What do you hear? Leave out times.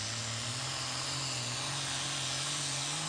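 Oliver super farm pulling tractor's turbocharged diesel engine under full throttle on a pull.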